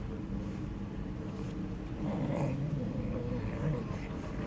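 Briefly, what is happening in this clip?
Two English Cocker Spaniels play-fighting, making low growls on and off over a steady low background rumble.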